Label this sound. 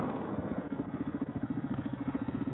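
motorcycle engine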